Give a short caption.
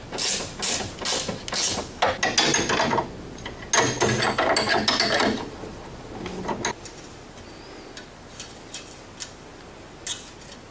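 Ratchet wrench clicking in quick runs with short pauses between strokes, running a nut down onto the bolt through the sway bar's end. Softer clicks and handling of the parts come before and after the runs.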